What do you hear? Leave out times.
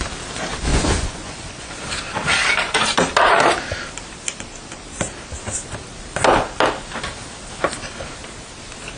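Irregular rustles and light knocks as a bundle of cables is handled and waxed lacing twine is pushed and pulled through it.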